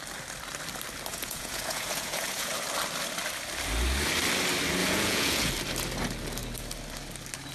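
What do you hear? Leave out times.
2005 Suzuki Grand Vitara's J20A 2.0-litre four-cylinder engine and BFGoodrich all-terrain tyres working through a muddy forest track.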